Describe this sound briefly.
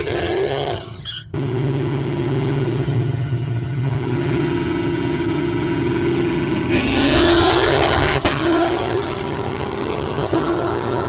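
Chevrolet Camaro SS V8 at a drag strip. It revs up and down several times during a burnout.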